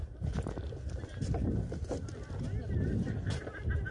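Footsteps on a wooden boardwalk: irregular, dull low thuds as the walker moves along, with faint voices in the background.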